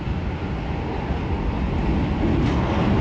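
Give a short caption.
Inside an MTR K-Train electric multiple unit while it runs: a steady rumble of wheels and running gear on the track.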